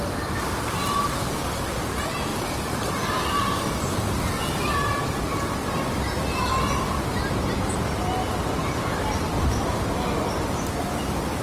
Contención Island Day 21 inner northwest - Walking to the sounds of Contención Island Day 21 Monday January 25th
The Poplars High Street Causey Street Gordon Avenue Hawthorn Road Linden Road
Stand in the grounds of All Saints Church
It is playtime at the nearby school
An insect hotel
six Jackdaws
one black-headed and two herring gulls
one tit
A few people pass
It is windier than on previous days
though still cold
25 January, 10:33